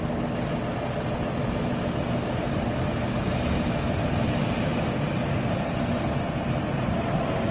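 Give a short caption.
Claas Jaguar 970 forage harvester chopping maize, its MAN V8 engine running as a steady drone under load with a steady whine.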